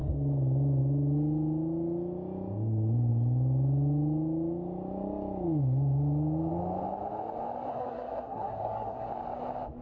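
Exhaust of a 2015 Nissan GT-R's twin-turbo V6, heard at the tailpipes while driving: the engine note climbs in pitch, drops back and climbs again twice, as in upshifts under acceleration. Then it fades into a steady rushing noise, with a single knock near the end.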